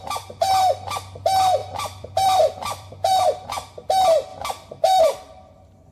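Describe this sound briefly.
Animal calls.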